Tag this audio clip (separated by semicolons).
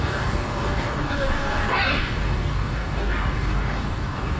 ambiance; atmosphere; kids; play; playground; playing